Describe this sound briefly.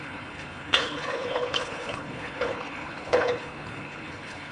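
A metal utensil scraping and clinking against a steel cooking pot of milk on the stove.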